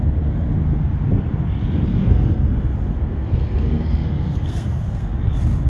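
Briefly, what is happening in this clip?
Wind buffeting the microphone.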